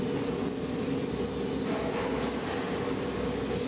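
Steady, loud drone of a 900-tonne STP high-pressure aluminium die-casting machine running, deep in pitch and without distinct strokes or impacts.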